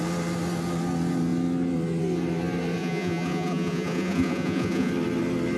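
Motorcycle engine held at high revs while it spins the rear tyre against paving stones in a burnout, its note steady.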